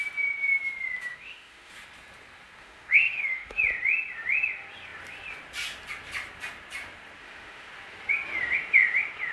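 A person whistling: one long held note, then two runs of warbling whistle that rise and fall about three times a second, with a few light clicks in between.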